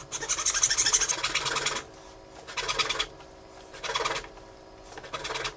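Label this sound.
hand saw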